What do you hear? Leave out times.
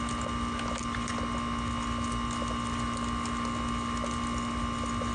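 Plastic hose reel cart being hand-cranked, winding a metal-jacketed garden hose onto its drum, with scattered small clicks and knocks.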